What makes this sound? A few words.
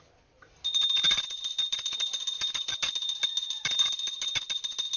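bell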